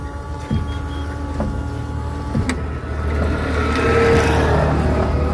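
Turbocharged Sonalika DI 750 tractor's diesel engine running steadily, heard from the cab, while the windscreen wiper sweeps across the glass. A rushing hiss swells and fades in the middle, and there are a couple of sharp clicks.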